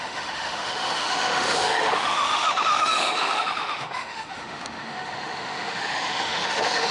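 Whine of a WPL D12 RC truck's small electric motor and gears as it drives over a dirt track. The whine grows louder as the truck passes close by about two and a half seconds in, fades, then builds again as a second truck approaches near the end.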